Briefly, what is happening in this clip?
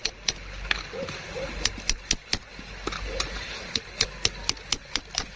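A hand tool tapping and prying at a rock embedded in wet gravel: sharp clicks in quick runs of several strikes, with short pauses between runs.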